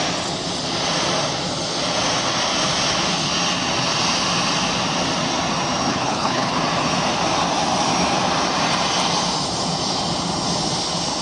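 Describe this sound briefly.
Jet engines of an Airbus A319-111, CFM56-5B turbofans, running at taxi power: a steady, loud rushing engine noise.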